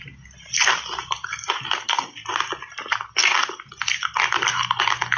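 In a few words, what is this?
ice chewing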